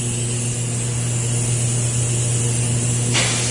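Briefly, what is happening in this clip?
Steam heating air vent hissing steadily as it bleeds air out of the line after being opened, so that steam can reach the heater, over a constant low hum.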